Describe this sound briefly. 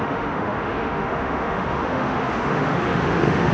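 Street traffic.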